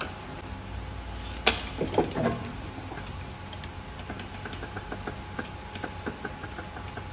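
Metal clicking and knocking from hands and tools working on a car's transmission: one sharp knock about one and a half seconds in, a short clatter right after, then a run of light, irregular ticks.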